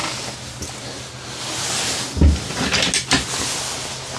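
Wooden galley cupboard door being shut with a thump about halfway through, followed by two sharp clicks.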